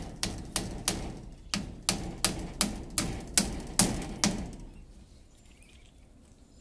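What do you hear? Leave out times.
Small hammer striking split bamboo slats against a bamboo crossbar.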